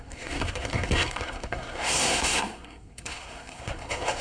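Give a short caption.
Cardboard collector's box being opened by hand: knocks and clicks as its flaps and panels are pulled apart.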